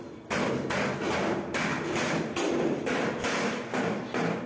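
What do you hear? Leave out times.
Electric drill drilling at the partition's aluminium frame.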